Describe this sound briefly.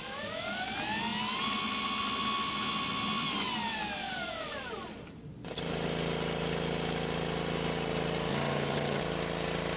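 Electric golf-caddy motor and gearbox of a homemade 12-volt bandsaw-mill power feed, run in reverse on a pulse-width-modulation speed controller.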